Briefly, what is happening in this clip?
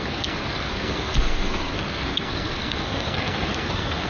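Steady rush of a forest stream running.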